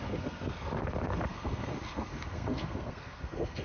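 Wind buffeting the microphone: a low, steady rumble with a stronger gust about a second in.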